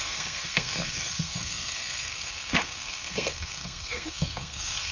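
Honey-orange-glazed chicken pieces sizzling in a hot non-stick frying pan, the sauce cooked down to the point of starting to burn. A wooden spatula scrapes and knocks against the pan a few times as the pieces are moved.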